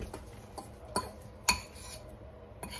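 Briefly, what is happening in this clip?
Kitchen utensils and dishes clinking and knocking during food prep at the counter: a scatter of light, irregular clinks.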